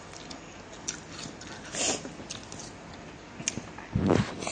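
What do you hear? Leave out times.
A child slurping up instant noodles and chewing: two short slurps.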